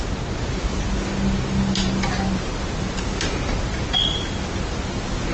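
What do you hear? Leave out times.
Input setting levers of a Schubert DRV mechanical calculator being moved by hand.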